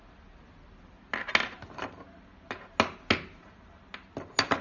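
Sharp metallic clinks of a small spot-welded steel screw knocking against the tabletop: a quick cluster about a second in, then single knocks and a fast pair near the end.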